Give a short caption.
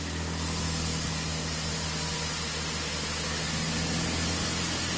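Class 166 diesel multiple unit idling with a low steady hum.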